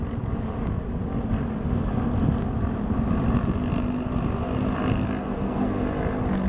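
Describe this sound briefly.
Steady low rumble with a faint engine hum, with wind buffeting the microphone.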